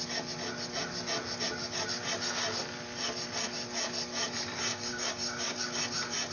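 Hand checkering cutter scraping short, quick strokes into a walnut gunstock, faint and rhythmic at about five strokes a second.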